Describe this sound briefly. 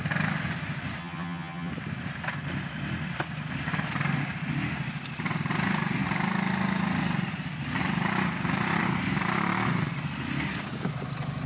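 ATV engines of a Kawasaki Brute Force 750 and a Polaris 800 crawling over rocks, the engine note rising and falling again and again as the riders throttle up and ease off over the ledges.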